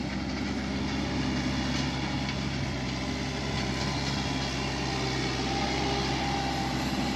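JCB 3CX backhoe loader's diesel engine running steadily as the machine drives forward with its front loader bucket lowered.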